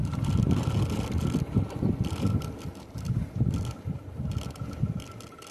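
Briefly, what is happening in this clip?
Wind buffeting the microphone while riding an electric bike at about 13 mph.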